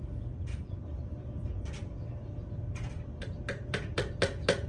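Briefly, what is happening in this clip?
Claw hammer driving a nail into pallet wood: a few separate taps.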